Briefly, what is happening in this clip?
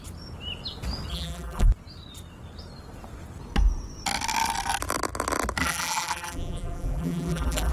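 A mix of outdoor work sounds with birds chirping.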